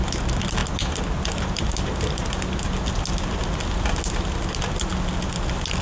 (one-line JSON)
{"title": "Immerath, Erkelenz, Germany - Immerath, church, raindrops", "date": "2012-11-01 13:40:00", "description": "Immerath church, rain drops, silent village", "latitude": "51.05", "longitude": "6.44", "altitude": "96", "timezone": "Europe/Berlin"}